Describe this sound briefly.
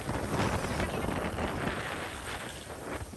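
Motorcycle running along a road, its engine mixed with wind buffeting the microphone.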